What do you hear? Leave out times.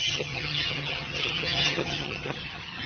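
A flock of budgerigars chirping and chattering continuously, a dense high twittering of many birds at once.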